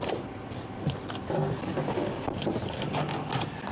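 Rummaging in a packing box: continuous rustling of packaging and a plastic bag being pulled out, with a few sharp clicks and knocks of items being handled.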